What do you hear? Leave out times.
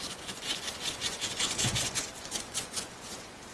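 Scissors snipping through stiff brown pattern paper, with the sheet crinkling and rustling as it is handled.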